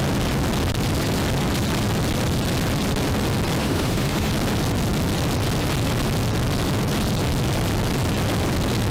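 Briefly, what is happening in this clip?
Yamaha R3 motorcycle's parallel-twin engine running steadily at highway speed, mixed with loud wind rush on the microphone.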